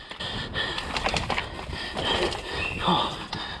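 Enduro mountain bike racing down a rocky, leaf-covered forest trail: a steady rush of tyre noise over dirt and stones, broken by frequent small knocks and rattles from the bike on the rocks.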